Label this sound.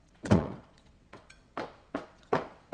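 footsteps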